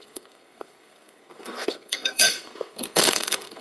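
Handling noise: crinkling rustles and sharp clicks, then a louder rustle near the end, as a plastic orange juice bottle is grabbed and lifted.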